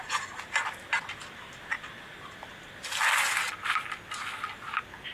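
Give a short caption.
Caramel-coated popcorn crackling and rattling in scattered bursts as it is handled and tipped out.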